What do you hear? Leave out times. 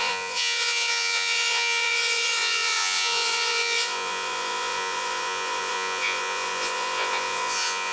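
Workshop woodworking machinery running: a steady motor hum throughout.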